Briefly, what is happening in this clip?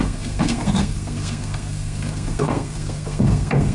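Scattered footsteps and knocks in a small room.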